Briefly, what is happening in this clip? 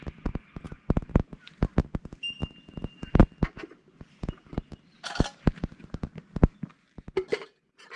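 Clicks, knocks and rustling of camp cooking gear and a plastic food bag being unpacked and set down on rock, in many short irregular sounds. A few short high whistling tones come in between.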